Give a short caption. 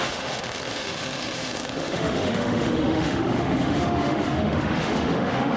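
Eurofighter Typhoon jet taking off, its engines loud and steady.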